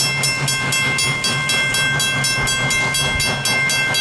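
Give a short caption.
Everett Railroad No. 11, a 2-6-0 Mogul steam locomotive, working toward the listener with a low steady rumble.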